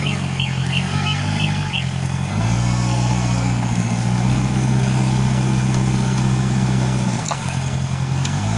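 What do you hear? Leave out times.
Diesel engine of a Schwing Stetter SLM 2200 self-loading concrete mixer revving up and dropping back several times as the machine works its loading shovel.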